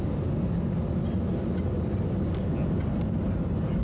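Steady low rumble of an Airbus airliner's cabin as the jet taxis, with a few faint clicks.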